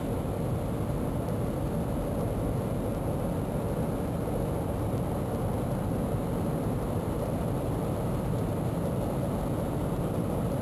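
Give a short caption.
Steady cabin roar of an Airbus A320 in the climb, heard from a window seat near the engine: jet engine and rushing airflow, with a faint steady hum underneath.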